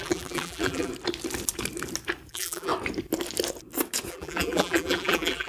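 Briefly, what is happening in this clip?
Close-miked chewing and crunching of grilled sea bream, with irregular crackles and clicks as the fish is picked apart by hand and chopsticks.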